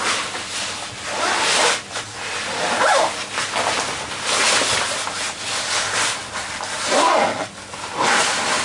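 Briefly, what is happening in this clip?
Marmot Cerro Torre Gore-Tex Pro Shell jacket being handled while worn: the stiff shell fabric rustles, and a zipper is pulled, in several separate swishes.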